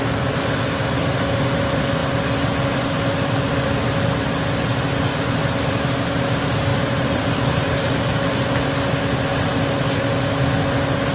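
A fan motor running steadily: an even whir with a constant low hum. Light crinkling comes in about halfway through.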